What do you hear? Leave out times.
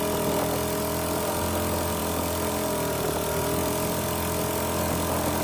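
Honda 2.3 single-cylinder four-stroke outboard motor running under way, towing an anchor dragged on its rope.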